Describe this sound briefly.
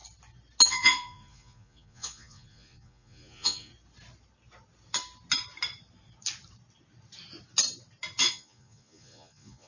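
Metal spoons clinking and scraping against glass bowls: about a dozen sharp, irregular clinks.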